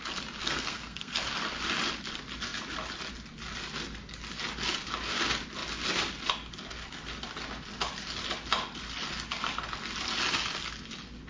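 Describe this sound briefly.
Clear plastic packaging bag crinkling and rustling as it is handled and pulled open around a crossbow part.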